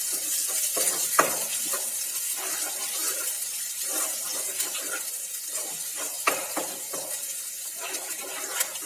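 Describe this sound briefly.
Flat spatula stirring and scraping a thick onion-tomato masala paste frying in a nonstick kadai, with irregular soft knocks of the spatula on the pan.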